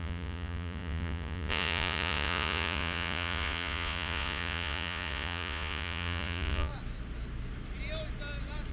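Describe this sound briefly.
Semi-truck diesel engine running with a low, steady rumble as the tractor-trailer moves through the lot.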